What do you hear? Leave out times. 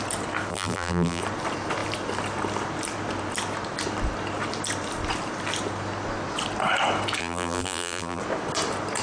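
Close-up eating sounds: a person chewing and biting food, with many short clicks and scrapes of a spoon against a plate.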